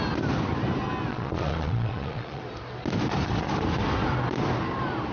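Fireworks display: aerial shells bursting in a rapid run of bangs and crackles, with a louder cluster of bursts about three seconds in.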